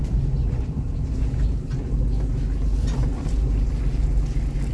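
Steady low rumble of a vehicle driving slowly on a wet gravel road: engine and tyre noise heard from inside the cab.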